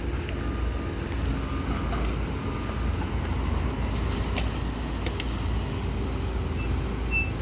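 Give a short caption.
Hydraulic crawler excavator's diesel engine running steadily under load while it digs, with a few sharp knocks scattered through.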